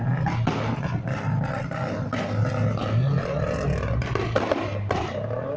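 A car engine running loudly, its pitch rising and falling as it is revved, with irregular crackles.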